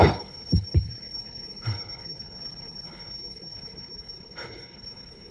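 A man's heavy, gasping breath at the start, two short low knocks about a second in, then three fainter breaths spaced out as he calms. A faint steady high whine lies underneath.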